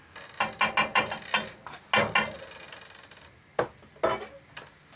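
A spoon clicking and knocking against an enamel cooking pot as chowder is stirred: a quick run of sharp clicks over the first couple of seconds, then two single knocks about four seconds in.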